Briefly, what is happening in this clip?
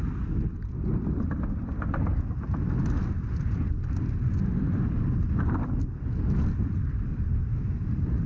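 Downhill mountain bike ridden fast over dirt trail: a steady low rumble of wind on the action camera's microphone and tyres rolling, broken by short rattles and scrapes of the bike over rough ground.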